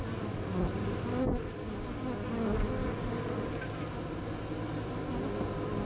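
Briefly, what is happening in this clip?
Honey bees buzzing at the hive entrance: a steady hum, with several brief, louder peaks as single bees come close.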